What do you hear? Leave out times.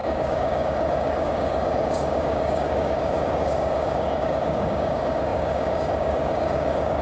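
A diesel train engine idling steadily, with a constant whine over a low rumble.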